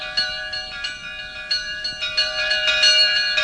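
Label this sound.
church bell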